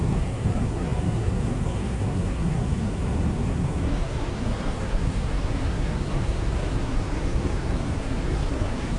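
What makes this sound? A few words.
pink noise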